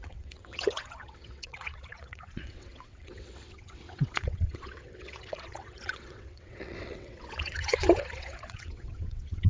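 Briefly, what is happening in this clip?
Water sloshing and dripping as a gill net is lifted out of a canal by someone wading chest-deep.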